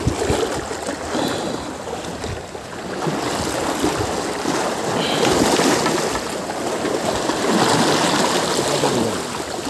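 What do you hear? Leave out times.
Choppy sea water lapping and splashing against the platform, swelling louder now and then.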